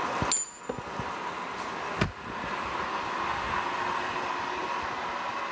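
Steady frying hiss of a flatbread pancake cooking in a pan, with a ringing clink a little before half a second in and a sharp knock about two seconds in as the spatulas are set down on the counter.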